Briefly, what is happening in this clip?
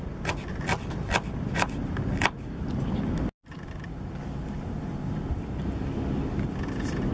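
Kitchen knife chopping red onion and chillies on a wooden cutting board.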